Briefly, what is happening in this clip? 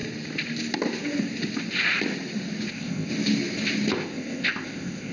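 Tennis rally on a clay court.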